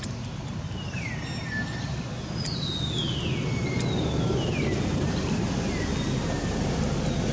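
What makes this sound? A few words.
bird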